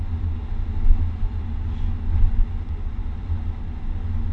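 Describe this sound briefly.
Wind buffeting the microphone with a steady low rumble of road noise during a fast downhill ride.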